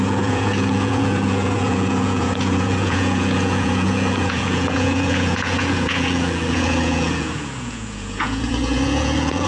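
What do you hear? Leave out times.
Caterpillar D6R XL bulldozer's diesel engine running hard.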